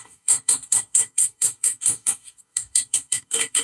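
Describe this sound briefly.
Quick light taps of a small hammer driving a greased brake-pad retaining pin through a red brake caliper, where the fresh paint makes it a tight fit.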